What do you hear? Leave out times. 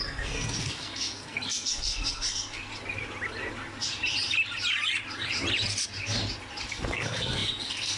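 A large flock of budgerigars chattering together without pause, many high calls and squawks overlapping: the busy sound of a budgie breeding room.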